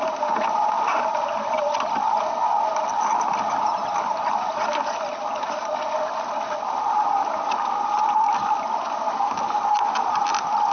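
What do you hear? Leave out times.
Sailing yacht under way: a steady rush of water along the hull and wind, with a few sharp knocks of gear and crew on deck.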